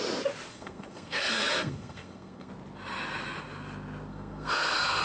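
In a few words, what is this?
breathing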